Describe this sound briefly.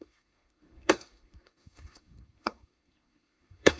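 Firewood being chopped with an axe.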